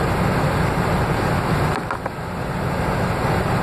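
Two quick sharp sniffs of dry nasal snuff about two seconds in, one right after the other, over the steady low hum of the truck cab.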